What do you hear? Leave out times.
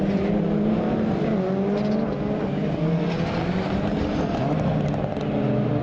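Rallycross Super Cars racing, their engines revving hard and falling back again and again through gear changes as the cars pass.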